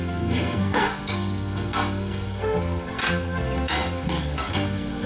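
Wooden spatula stirring and scraping in a metal kadhai of malai bubbling down into ghee, with a steady frying sizzle. Four sharp knocks of the spatula against the pan, the loudest about a second in.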